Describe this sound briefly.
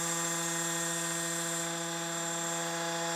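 CNC 2418 desktop engraving machine running an engraving job: its motors give a steady pitched hum and whine, with an even hiss above, that holds at one level throughout.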